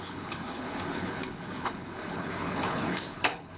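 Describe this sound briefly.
Metal spatula stirring and scraping brinjal in thick poppy-seed gravy in a metal kadai, over a steady sizzle from the simmering gravy. The spatula knocks sharply on the pan several times.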